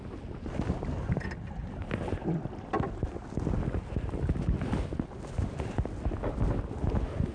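Scattered knocks and clunks on an aluminium boat hull with light water sloshing as a salmon is held in the water at the stern.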